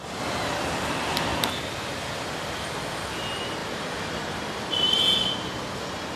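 Steady road-traffic noise, broken by a brief dropout at the very start, with a short high tone about four and a half seconds in.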